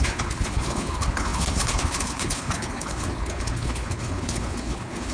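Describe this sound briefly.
Kashmiri teddy pigeons cooing low.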